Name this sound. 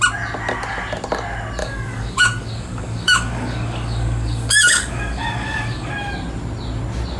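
squeaky toy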